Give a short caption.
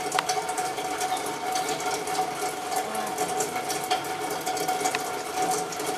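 A steady mechanical hum with a constant high tone, over a faint crackle of fine ticks.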